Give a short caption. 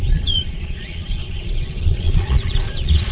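Open-air ambience.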